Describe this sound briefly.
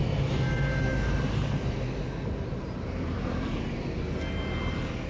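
Electric passenger train running across a railway bridge, its low rumble fading steadily as the train moves away.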